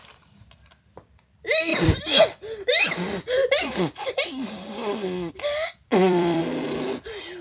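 A child's voice making wordless silly noises: grunts and raspy mouth noises with sliding pitch, loud and almost unbroken, starting about one and a half seconds in.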